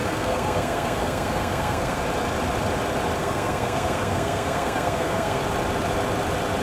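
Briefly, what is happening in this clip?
Steady engine and airflow noise from a Boeing 737 Classic full-flight simulator's sound system, with a constant hum. It is the simulated sound of the one remaining engine, whose thrust is stuck at maximum after a governor failure.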